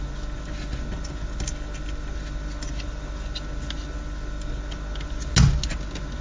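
Spring-loaded desoldering pump (solder sucker) firing once, a single sharp snap as its plunger releases to suck molten solder off a circuit-board joint. A brief hummed voice follows near the end.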